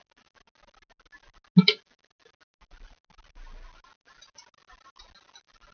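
Trading cards being slid and flipped through by hand, a faint scratchy rustling, with one short, sharper knock about one and a half seconds in.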